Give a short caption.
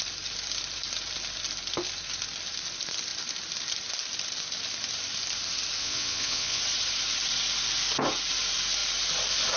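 Noodles sizzling steadily in a hot nonstick frying pan.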